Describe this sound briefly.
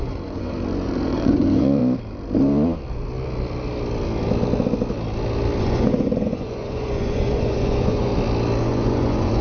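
Dirt bike engine being ridden off-road, its pitch rising and falling again and again as the throttle is opened and closed.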